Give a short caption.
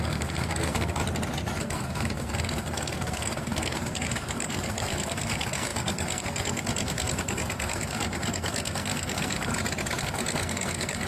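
Offshore race boat's engine running steadily at low speed, an even mechanical rattle as the boat motors away.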